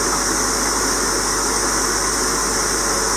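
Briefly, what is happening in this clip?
Steady hiss with a constant low hum and no distinct events.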